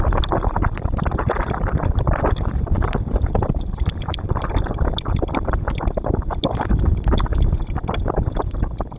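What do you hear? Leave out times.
Storm wind buffeting an outdoor microphone in gusts, a rough low rumble with many small ticks, likely rain striking the housing.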